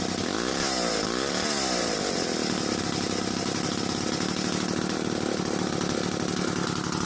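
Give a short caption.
1957 Jobu Viking chainsaw's single-cylinder two-stroke engine running steadily, with several short throttle revs that rise and fall in pitch.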